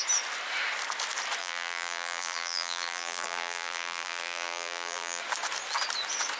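White shaving-foam slime being kneaded by hand, crackling and squishing with many small crisp pops as air pockets in the foam burst. A few brief bird chirps sound in the background.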